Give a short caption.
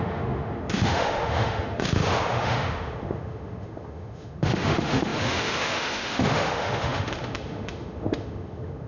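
Fireworks firing at close range from ground racks.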